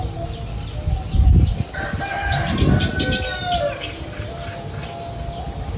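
A low thump about a second in, then a rooster crowing once for about two seconds.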